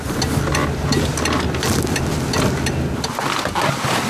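Car engine and road noise heard from inside the cabin while driving: a steady low hum with a few faint clicks. The hum drops away about three seconds in.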